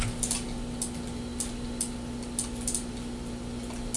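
About seven light, irregularly spaced clicks from working a computer's keyboard and mouse, over a faint steady low hum.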